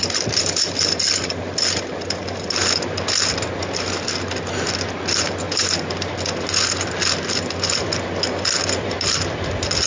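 A plastic gear cube puzzle being turned rapidly by hand: a stream of irregular clicks and rattles from its meshing plastic gears and turning faces.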